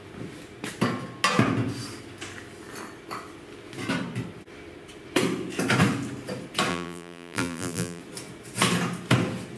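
Irregular metal clanks and knocks, about a dozen over the span, as a cut-open steel drum and a steel frame bar are shifted on a steel welding table and magnetic welding squares are set against them.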